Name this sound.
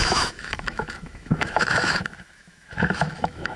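camera handling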